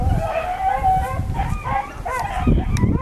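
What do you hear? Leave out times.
A pack of rabbit dogs baying on a rabbit's track.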